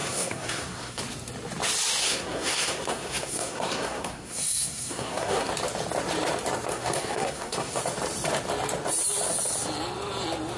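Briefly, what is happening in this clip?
Brushed crawler motor and steel spur-gear drivetrain of a 1/10-scale RC rock crawler whining at low speed.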